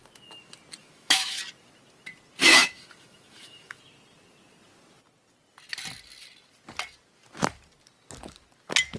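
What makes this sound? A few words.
twigs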